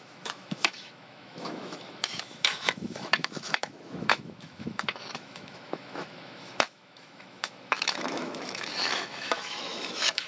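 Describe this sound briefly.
Street hockey stick and ball on asphalt: the blade clacks irregularly against the plastic ball and scrapes along the pavement, with several sharper, louder hits along the way.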